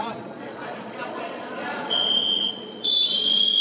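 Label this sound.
whistle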